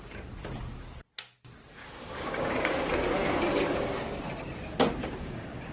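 A window being slid open along its track: a rolling rumble for about two seconds, then a sharp knock as it stops.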